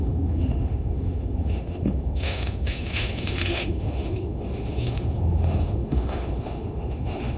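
Footsteps crunching and rustling on a dry trail of grass, pine needles and twigs, with a cluster of louder crunches around the middle.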